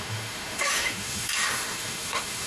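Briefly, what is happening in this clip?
Metal spatula clanking and scraping against a wok while pork and green vegetables stir-fry over steady sizzling.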